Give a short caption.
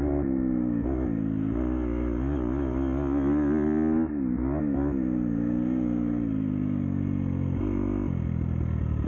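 Dirt bike engine being ridden, revving up and down so its pitch rises and falls again and again with throttle and gear changes.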